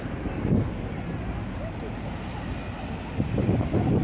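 Street ambience: steady low traffic noise from cars on the road, with indistinct voices of people nearby that grow louder near the end.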